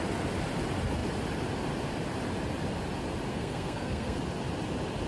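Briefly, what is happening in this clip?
Ocean surf breaking and washing up a sandy beach: a loud, steady rush with a deep rumble under it.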